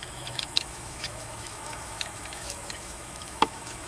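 Light metal clicks and taps from a screwdriver and hands working at hose clamps in an engine bay: a few quick clicks in the first second, then one sharper click about three and a half seconds in.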